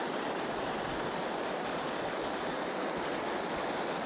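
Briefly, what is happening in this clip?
River water rushing steadily, a constant even rush with no breaks.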